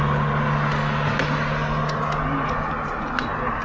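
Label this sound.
vehicle engine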